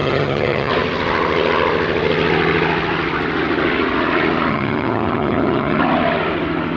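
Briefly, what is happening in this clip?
Supermarine Spitfire Mk.XVIII's 37-litre Rolls-Royce Griffon V12 engine and propeller during low passes.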